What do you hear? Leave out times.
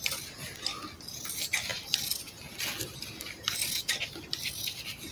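Scissors trimming excess cloth along a buckram-stiffened collar band: a faint, irregular run of short crisp snips, with some rustling of the cloth scraps.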